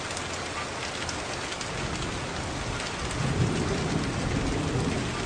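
Steady rain falling, with a low rumble of thunder building in the second half. The sound comes in after a brief gap of silence at the start.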